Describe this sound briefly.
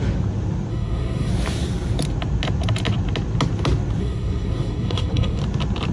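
Small scattered clicks and taps of hands and a small tool working on the parts inside an open Lenovo ThinkPad X1 Carbon Gen 9 laptop.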